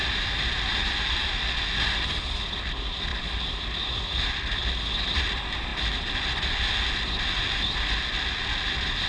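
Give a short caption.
Wind buffeting the microphone on a moving vehicle, a steady rush with a deep flutter, over a constant high-pitched hiss.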